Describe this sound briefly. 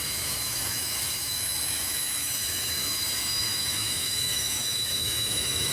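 Freight train wagons rolling past on a tight curve, their wheels squealing in several high, steady whistling tones that shift over time, over a low rumble of the wagons.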